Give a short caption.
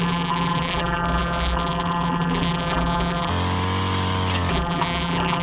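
Ogawa two-stroke brush cutter running at high revs while cutting tall grass and brush. Its engine note sags slightly now and then as the blade bites into the growth.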